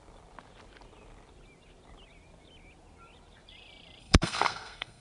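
A single .357 Magnum shot from a Korth NXS eight-shot revolver near the end, a sharp crack followed by a short echo.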